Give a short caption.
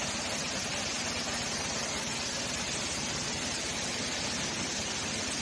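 M-sand washer running.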